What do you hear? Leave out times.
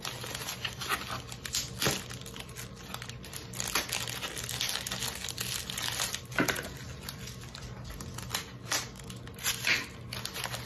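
Bubble wrap and plastic packaging being handled, crinkled and pulled open by hand.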